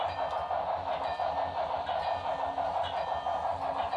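HO-scale model freight train running steadily past: the freight cars' wheels on the track, with the onboard sound of the Broadway Limited Texas & Pacific 2-10-4 steam locomotive.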